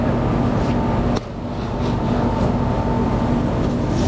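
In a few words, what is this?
vehicle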